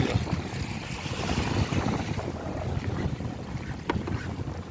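Wind buffeting the microphone over choppy sea water splashing against the side of a small fishing boat, with a short knock about four seconds in.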